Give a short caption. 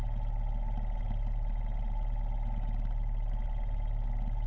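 Polaris RZR side-by-side's twin-cylinder engine running as it drives a dirt trail, heard from inside the open cab, its note stepping up and down with the throttle.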